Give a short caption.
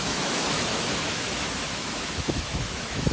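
Hurricane wind and heavy rain, a steady rushing hiss.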